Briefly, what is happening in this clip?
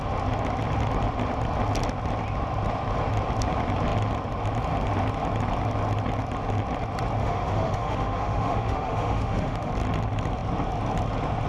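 Steady wind rush on the microphone of a camera mounted on a road bike riding at around 40 to 50 km/h, with tyre noise on asphalt underneath.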